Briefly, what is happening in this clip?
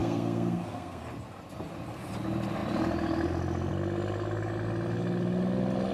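A hiss.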